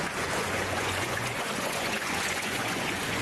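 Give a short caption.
Shallow river rapids, fast water rushing and churning over rocks in a loud, steady rush.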